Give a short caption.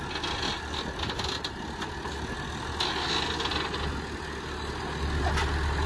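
JCB 3CX backhoe loader's diesel engine running, with scattered clanks and knocks from the machine at work.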